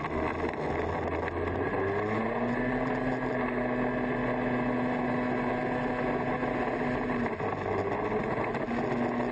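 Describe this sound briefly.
1979 Kawasaki Invader 440 snowmobile's two-stroke engine running at a steady cruising speed.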